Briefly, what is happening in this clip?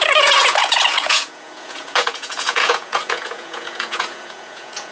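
Irregular clicks, knocks and short bursts of plastic-and-metal clatter as the fairing panels and their fasteners are taken off a crashed race bike.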